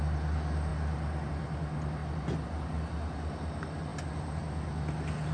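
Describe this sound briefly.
A steady low engine hum, like an engine idling.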